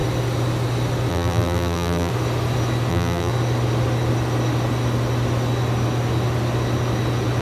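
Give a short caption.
A steady, loud mechanical drone with a strong low hum and faint high steady whines.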